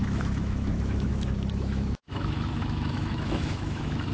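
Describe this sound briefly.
Outboard motor running steadily at low speed.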